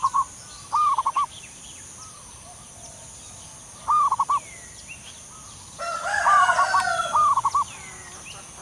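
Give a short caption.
Zebra doves cooing back and forth.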